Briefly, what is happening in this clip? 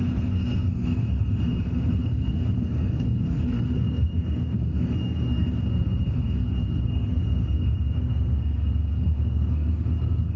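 A regional jet's turbofan engines, heard from inside the cabin, spooling up to takeoff thrust.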